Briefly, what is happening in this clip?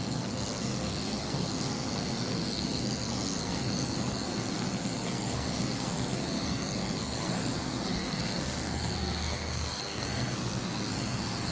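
Corded electric dog grooming clippers running with a steady hum as they shave through a small dog's thick coat.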